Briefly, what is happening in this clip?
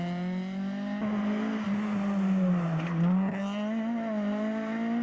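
Honda Civic VTi rally car driven hard at speed: its engine revs high and drops back again and again through gear changes and braking, the pitch climbing and falling several times in quick succession.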